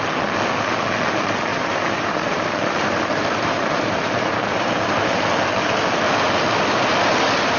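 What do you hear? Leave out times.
A long string of firecrackers going off in a dense, continuous crackle.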